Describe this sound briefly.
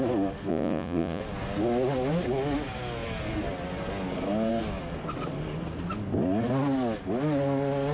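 2024 KTM 250 SX two-stroke motocross engine, heard from on the bike, revving up and dropping back over and over as the rider opens and shuts the throttle and changes gear.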